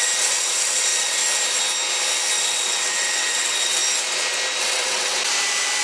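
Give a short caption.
Makita circular saw running and cutting through a plywood panel.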